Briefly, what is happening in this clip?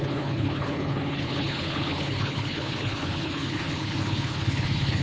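Ducati 959 Panigale's Superquadro twin-cylinder engine idling steadily in neutral.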